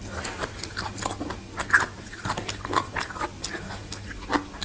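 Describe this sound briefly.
Close-miked chewing of spicy salmon salad with fresh vegetables.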